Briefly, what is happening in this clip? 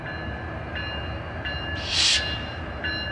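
Diesel locomotives running in a rail yard: a steady low rumble with a thin steady whine over it. Several brief sharp sounds break through now and then.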